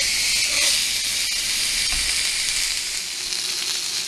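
Frozen Wagyu beef patty sizzling on a dry, smoking-hot cast-iron grill pan as it starts to give up its fat, a dense steady hiss that eases slightly later on.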